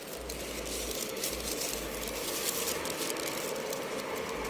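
Paper sandwich wrapper crinkling as a Subway sub is unwrapped and handled, over a steady background hum.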